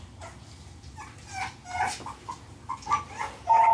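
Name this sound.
phone ringtone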